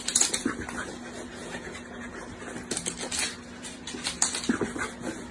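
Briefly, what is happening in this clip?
Corgi's claws scratching and clicking on a rug and wooden floor in short scrabbling bursts, over a steady low hum.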